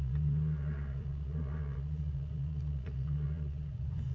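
Bass boat's outboard motor idling, a steady low rumble as the boat creeps along at no-wake speed.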